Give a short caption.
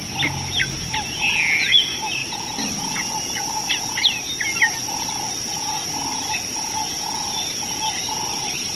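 Wild birds chirping and calling.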